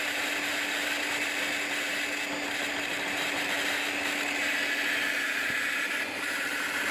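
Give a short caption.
Morphy Richards 300 W electric hand mixer whipping cream in a glass bowl: a few clicks.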